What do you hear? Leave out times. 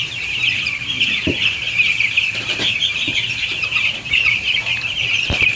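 A large flock of six-day-old broiler chicks peeping without pause, many high chirps overlapping into one steady chorus.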